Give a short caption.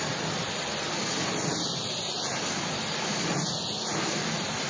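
Steady hiss of a pressure-washer spray jet.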